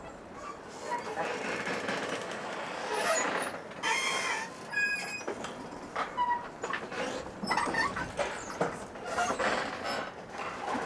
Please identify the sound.
Sound effects > Other
the creaking pier in the harbor during a sea storm. Olympus LS10 + Primo Łeba, Poland
creak, field-recording, sea